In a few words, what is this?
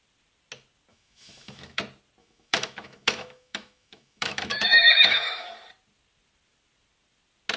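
horse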